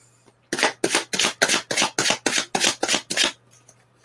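Tarot deck being shuffled by hand: a quick run of about a dozen sharp card slaps, about four a second, starting under a second in and stopping about three and a half seconds in.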